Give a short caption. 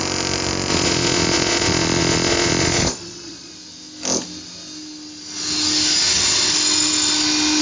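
Corded electric chipping hammer with a chisel bit hammering into a concrete-block wall, breaking the concrete.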